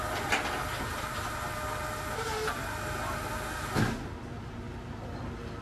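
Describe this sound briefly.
Hydraulic ramp of an enclosed car-hauler trailer running as the ramp lowers: a steady mechanical hum with a few sharp metal clanks from the chains.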